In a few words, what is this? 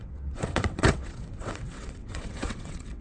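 cling film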